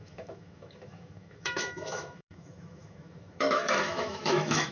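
Metal-on-metal clinks: a single ringing clink a little under two seconds in, then a quick run of ringing clanks near the end as a steel plate is set down on a metal cooking pot as its lid.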